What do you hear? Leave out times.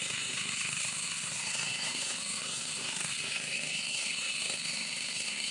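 Greaves MK 20 kerosene/diesel pump set's small engine running steadily under load, with water gushing out of the pump's outlet and splashing onto the ground as a wavering hiss over the engine.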